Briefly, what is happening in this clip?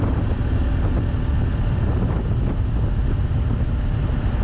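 Wind rushing and buffeting over an unshielded microphone, its adapter just removed, while a 790 Adventure motorcycle is ridden at highway speed (about 115 km/h), with the engine under the wind.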